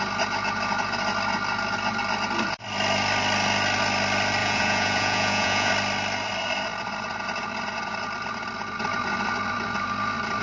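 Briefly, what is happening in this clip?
Hot-air rework gun blowing steadily, its blower motor giving a constant hum, while a surface-mount receiver IC on a radio circuit board is desoldered and replaced.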